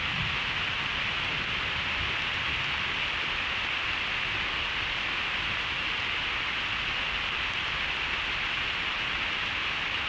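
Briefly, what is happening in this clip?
Steady rain falling, an even hiss, during a thunderstorm.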